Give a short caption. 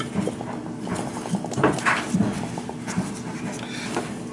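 Irregular metallic clicks, taps and knocks of hands and fittings being worked at a boiler's gas valve while a manometer hose is fitted to its pressure port, over a steady low hum.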